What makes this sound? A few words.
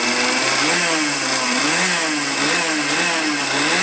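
kart engine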